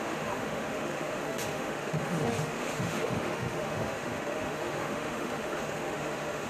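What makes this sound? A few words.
hand taps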